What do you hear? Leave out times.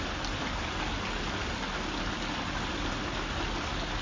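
Steady trickle and rush of running water.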